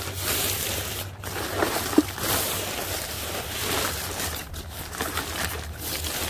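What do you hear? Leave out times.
Thin nylon fabric of a deflated Christmas inflatable crinkling and rustling as it is unfolded and spread out by hand.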